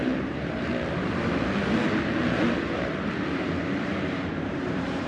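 Several dirt bike engines revving hard together as a pack races around the track, their pitches rising and falling and overlapping.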